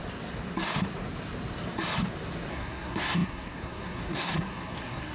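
Four short bursts of compressed air blown into a Ford 6R80 automatic transmission's clutch passage, about a second apart, each with a clunk as the clutch applies and resets: an air check showing the clutch resets every time.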